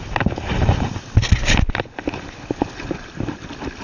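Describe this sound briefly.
Shallow ocean surf washing and foaming around the legs, with wind buffeting the microphone. A few louder surges of water and wind stand out.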